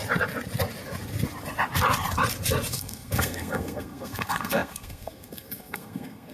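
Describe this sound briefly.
Dalmatian puppies and an adult Dalmatian playing.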